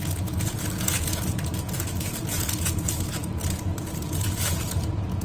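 Plastic packaging crinkling and tearing as it is opened by hand: an irregular run of crackles and rustles over a steady low hum.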